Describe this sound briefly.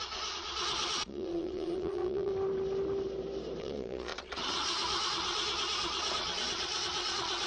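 A motorboat's engine being cranked in repeated start attempts without catching, in three stretches.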